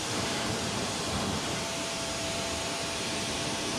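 Electric pressure washer running, its motor giving a steady whine under the hiss of the water jet blasting a car's tyre and wheel arch.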